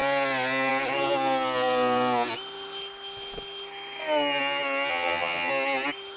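Cordless angle grinder cutting through corrugated plastic pipe, its motor holding a steady whine that drops in pitch under load. The disc is melting the plastic as it cuts. The motor runs up higher and quieter for about a second and a half midway and again near the end, as the cut eases off.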